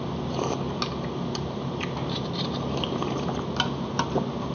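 Metal spoon and chopsticks clinking and scraping against ceramic dishes in light, scattered clicks. A steady low hum runs underneath.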